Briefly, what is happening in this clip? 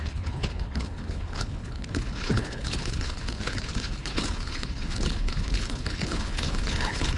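Bicycle riding along a street.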